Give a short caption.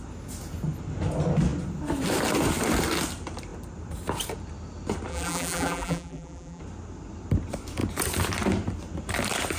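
Groceries being unpacked from a cardboard delivery box: plastic packaging crinkling and rustling, with scattered light knocks as cartons and containers are set down on a counter.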